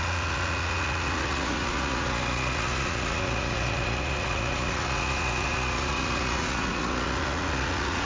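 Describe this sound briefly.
Detroit Diesel 2-71 two-stroke diesel engine on a generator running steadily at high speed with no load, sounding like it is really screaming, on a freshly adjusted governor.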